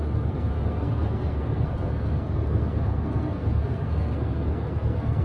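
Cabin noise of a 1987 Toyota Kijang Super cruising at a steady light throttle, about 60 km/h on a level road: a steady engine and road rumble, strongest in the low end.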